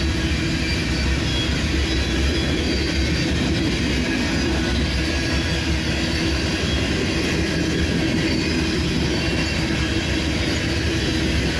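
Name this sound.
freight train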